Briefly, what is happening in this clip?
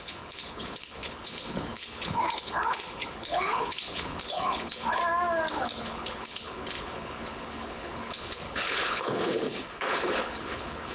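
Ratchet strap being worked to hoist a heavy atlas stone on a chain: a run of fine ratcheting clicks.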